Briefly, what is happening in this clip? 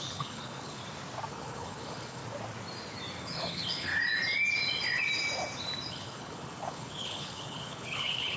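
Forest ambience: small birds chirping in a few scattered bursts of short, high, down-gliding calls over a steady background hiss.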